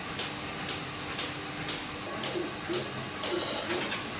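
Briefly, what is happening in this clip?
Fullwood robotic milking unit running: a steady hiss of air and milk through the vacuum lines, with rapid, regular clicking over a constant machine hum.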